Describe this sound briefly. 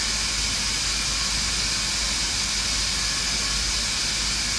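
Shielded metal arc (stick) welding on an 8-inch steel pipe joint: a steady, even hiss that does not change or break.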